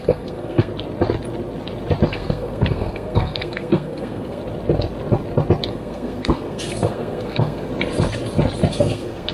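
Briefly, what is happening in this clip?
Strawberry jam at a rolling boil in a stainless steel pot, bubbling and popping steadily, with the sugar already in, while a wooden spoon stirs it without pause. The spoon knocks sharply against the pot a few times.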